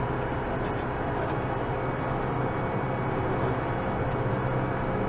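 Kubota M7060 tractor's four-cylinder diesel engine running steadily under way, a constant drone heard from inside the cab.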